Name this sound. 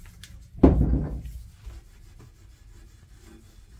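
wiping cloth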